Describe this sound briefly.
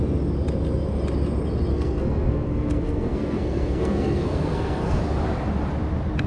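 Downtown street traffic: vehicle engines running in a steady deep rumble, with scattered short clicks.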